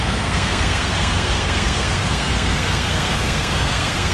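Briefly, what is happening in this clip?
Steady low rumble and hiss of traffic on the concrete road bridge overhead.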